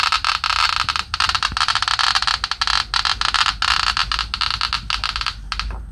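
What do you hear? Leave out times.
FH 40 T radiation survey meter's Geiger counter clicking so fast that the clicks merge into a dense crackle: a very high count rate from pitchblende uranium ore.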